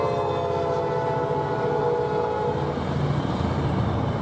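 Tri-Rail commuter train's air horn sounding one long blast as the F40PH-3C locomotive passes, its pitch sagging slightly before it fades about three seconds in. Under it runs the low rumble and clickety-clack of the train's wheels on the rails.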